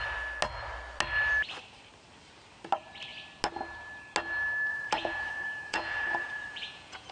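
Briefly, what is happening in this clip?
Back of an axe head striking the top of a wooden post, driving it down into a log.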